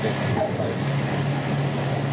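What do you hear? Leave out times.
Propeller aircraft's engines and propellers droning inside the cabin on the landing approach, a steady pitched hum.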